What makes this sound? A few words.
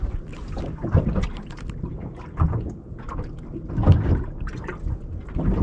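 waves on hull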